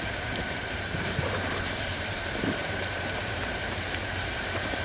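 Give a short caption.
Chopped red onions frying in a stainless steel pot on a portable gas stove: a steady sizzling hiss, with a few faint clicks.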